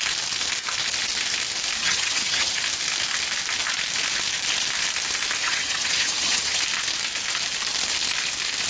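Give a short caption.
Thin streams of water falling from spouts in a mossy rock face and splashing into the pool below: a steady hissing patter of fine splashes.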